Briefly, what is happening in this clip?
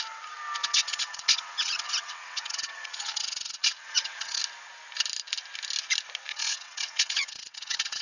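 Metal-on-metal taps and clinks of a hammer and tools working a new U-joint, with its caps and inner C-clips, into a Dana 60 front axle shaft yoke held in a bench vise.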